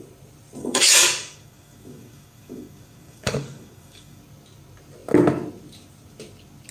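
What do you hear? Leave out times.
Metal spoon scraping and knocking against an aluminium steamer pot while potato chunks are scooped out.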